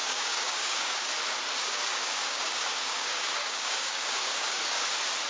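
Steady rushing noise of wind and water from a boat moving across a lake, with a faint steady hum underneath.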